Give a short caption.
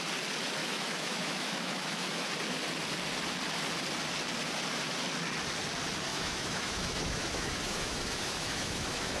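Waterfall water rushing loudly over rocks close by, a steady dense roar.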